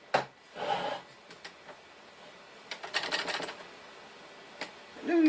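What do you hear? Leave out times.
Plastic road barricade lamp being handled and reseated on its battery box: a series of sharp plastic clicks and knocks with a few short scraping rubs in between, as the lamp head is pushed and clipped back into place to restore its electrical contact.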